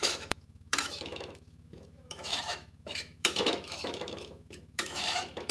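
A spatula stirring and scraping cubed potato filling around a nonstick pan, in about six separate strokes roughly a second apart.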